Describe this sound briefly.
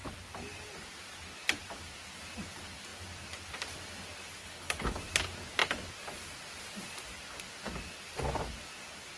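Grass thatch being handled and laid onto a bamboo roof frame.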